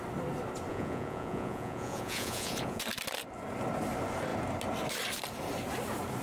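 Electric train heard from inside the car: steady rumble of the running train, with a short burst of hiss about halfway through and another near the end.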